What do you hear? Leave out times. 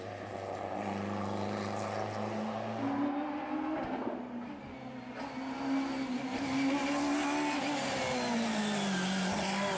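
Rally cars driven hard one after another, engines revving high and dropping at each gearchange.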